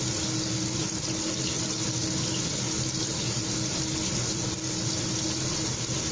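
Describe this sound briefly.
Steady hiss of a pot of young jackfruit simmering in coconut milk on a gas burner, over a constant low hum, with a ladle scooping and scraping the pot now and then.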